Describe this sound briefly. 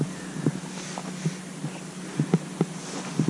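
Irregular soft knocks and thumps on a plastic sit-on-top kayak, picked up through its hull, over a steady low hum.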